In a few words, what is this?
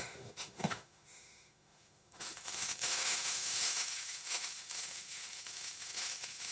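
rustling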